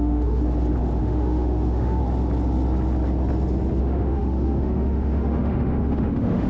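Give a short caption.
Bass boat's outboard motor running at speed, with wind buffeting the microphone.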